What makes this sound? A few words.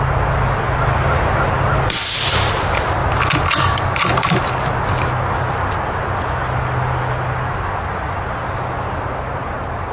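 rifle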